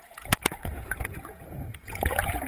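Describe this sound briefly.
Muffled water sloshing and gurgling over an action camera held underwater by a swimming snorkeler, with irregular surges, bubbling and a few sharp knocks.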